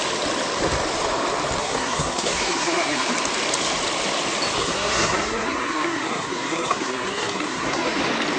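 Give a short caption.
Shallow mountain stream running over rocks, a steady rush of water, with a few brief knocks or splashes.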